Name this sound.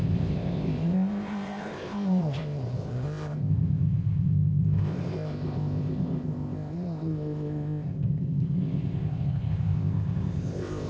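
car engine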